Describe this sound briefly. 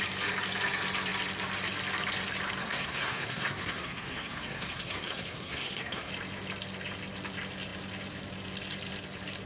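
Dashi broth poured from a pot through a cloth-lined strainer, splashing into the pot below.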